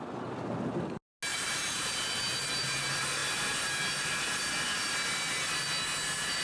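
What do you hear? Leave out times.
Angle grinder with an abrasive cut-off disc cutting through a motorcycle brake disc.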